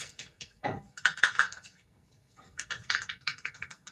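Runs of quick small clicks and taps in two short clusters, one a little past a second in and one near the end, with a soft knock just before the first.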